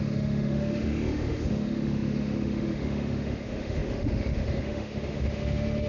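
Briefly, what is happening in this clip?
Side-by-side utility vehicle's engine running steadily as it drives across a lawn, growing louder as it comes closer.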